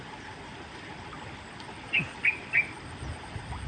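A bird chirping three short, quick notes a little past two seconds in, over a faint outdoor background with a thin, steady, high pulsing tone.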